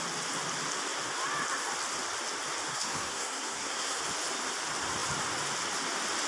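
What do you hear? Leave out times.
Heavy rain falling as a steady hiss.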